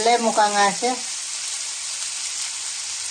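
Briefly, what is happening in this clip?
Small whole fish frying in hot oil in a wok: a steady sizzle.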